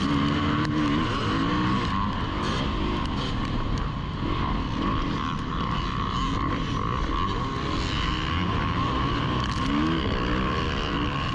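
Dirt bike engine running hard at race pace, its revs climbing and dropping several times as the rider accelerates and shifts, over a constant rough rush of wind and terrain noise.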